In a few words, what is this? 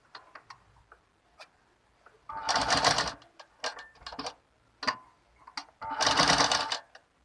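sewing machine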